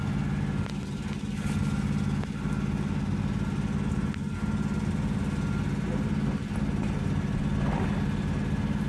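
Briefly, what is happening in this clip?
Semi-truck's diesel engine idling steadily, heard from inside the cab.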